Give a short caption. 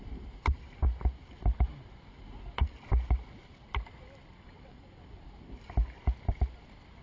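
Plastic whitewater kayak and paddle working on a moving river: about a dozen sharp knocks and taps in three small clusters, with a faint wash of water between them.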